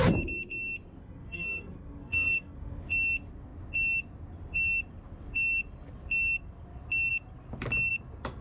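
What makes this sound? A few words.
drone beeper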